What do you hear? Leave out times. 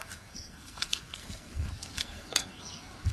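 Small knife slicing through a red onion held in the hand, a run of short crisp cuts, with birds chirping throughout and a low rumble coming and going.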